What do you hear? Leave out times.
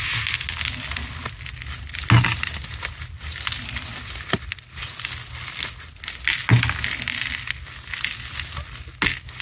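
Paradichlorobenzene mothball tablets being squeezed and crushed in a gloved hand: scattered sharp cracks and clicks as the tablets knock together and snap.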